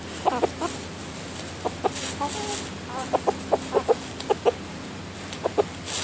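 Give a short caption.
Silkie chickens clucking: short soft clucks in scattered runs.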